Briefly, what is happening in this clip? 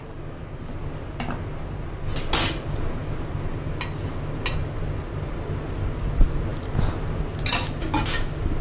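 Steel kitchenware clinking: a steel bowl and lid knocked and set down against each other several times, some strikes ringing briefly, over a steady low hum.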